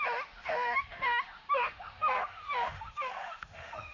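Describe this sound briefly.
A pack of beagles baying as they run a rabbit.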